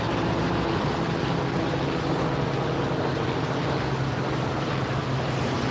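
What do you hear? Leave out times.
Motor vehicles passing on a road, their engine noise sliding in pitch as they go by, over a steady low hum.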